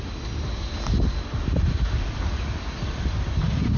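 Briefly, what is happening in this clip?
A small hatchback car driving slowly up and stopping, its engine faint under a low, gusty rumble of wind on the microphone.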